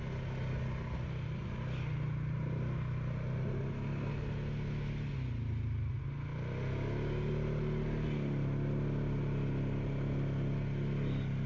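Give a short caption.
ATV engine running steadily as it is ridden along a trail.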